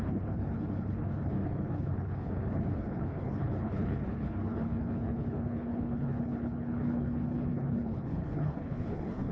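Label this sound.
bus engine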